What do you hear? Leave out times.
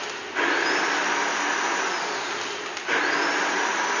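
A row of six cold spark machines spraying together in repeated bursts, as a programmed spray-and-pause cycle.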